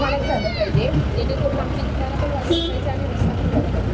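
Street traffic: a steady low rumble of passing road vehicles, with a short high tone about three seconds in, under nearby voices.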